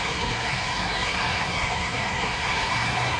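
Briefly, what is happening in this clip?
Small electric track motors of an RC excavator whining steadily as it tows a line of plastic toy trucks, their hard plastic wheels rumbling on concrete.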